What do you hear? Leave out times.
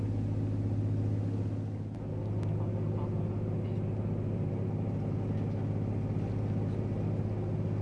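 The Garinko-go icebreaker's engines droning steadily under way.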